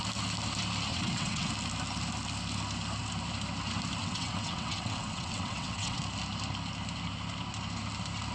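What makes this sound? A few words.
farm machinery engine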